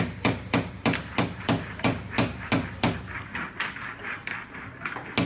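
Small hammer tapping nails into a wooden toy race car kit, quick even strikes about three a second. The strikes thin out about two-thirds of the way through, then pick up again near the end.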